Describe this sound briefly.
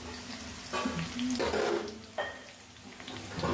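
Flat metal spatula stirring and scraping chopped green chillies sizzling in hot oil in an aluminium kadai, in irregular strokes over a steady sizzle.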